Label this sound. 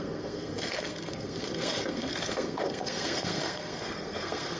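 gas stove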